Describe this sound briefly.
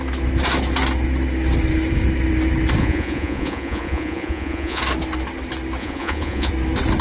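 Doosan mini excavator's diesel engine running steadily under hydraulic load while the bucket digs wet soil.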